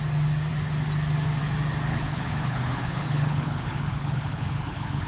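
A steady low hum of a running motor, with a light hiss over it.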